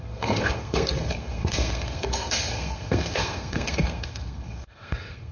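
A tape measure and a wooden board being handled on a concrete floor: a string of light clicks and knocks, spaced irregularly about half a second to a second apart.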